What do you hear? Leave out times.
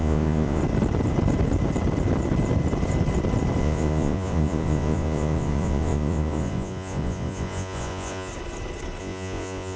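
Military helicopter in flight.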